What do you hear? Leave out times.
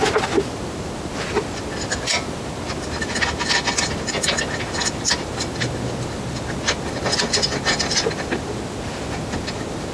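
2010 Dodge Grand Caravan's brake caliper being slid back over freshly installed brake pads: scattered light metal clicks and scrapes.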